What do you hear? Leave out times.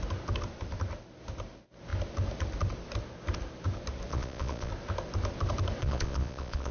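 Typing on a computer keyboard: a quick run of keystrokes.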